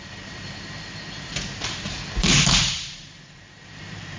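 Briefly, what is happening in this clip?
Aikido breakfalls on a tatami mat.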